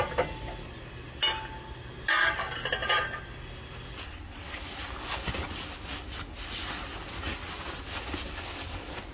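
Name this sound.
glass jar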